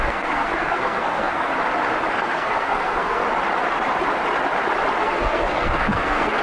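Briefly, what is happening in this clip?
Mountain stream running over small cascades between boulders.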